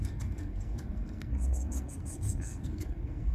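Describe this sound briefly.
Domestic cat crunching dry kibble from a plate.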